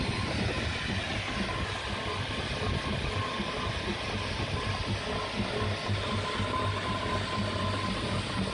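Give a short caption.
Fowler Class Z7 steam engine running under steam: a steady hiss of steam over a low, regular beat of the engine's motion.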